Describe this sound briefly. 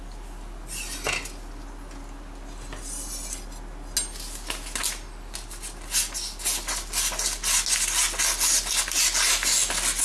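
Stainless steel kitchen knife blades slicing through a sheet of paper held in the air, a test of how sharp they are.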